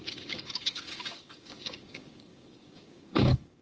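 Rustling and small clicks of someone climbing out of a car, then a car door shutting with one heavy thump about three and a half seconds in, heard from inside the cabin.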